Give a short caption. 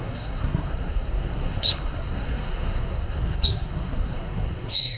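A bird calling: two short high chirps.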